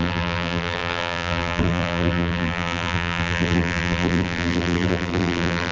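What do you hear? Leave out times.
Jet airliner's engines passing low overhead on landing approach: a steady loud rumble.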